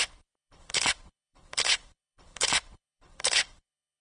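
Camera shutter clicking five times at an even pace, a little under a second apart, then stopping near the end.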